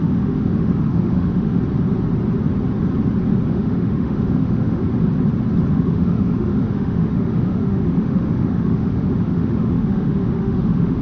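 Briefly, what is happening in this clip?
A steady, even low drone of machinery that does not change or break.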